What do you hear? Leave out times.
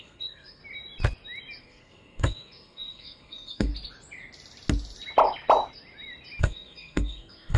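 Toy plastic carrots being set down one by one in a miniature toy trolley, each one a sharp knock.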